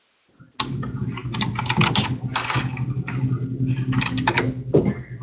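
Typing on a computer keyboard: quick, irregular keystrokes over a steady low hum, ending in a louder rustle.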